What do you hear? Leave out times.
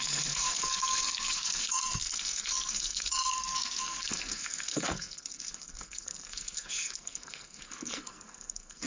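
Water from a hose splashing onto an animal-skin bag as it is rinsed, in two spells.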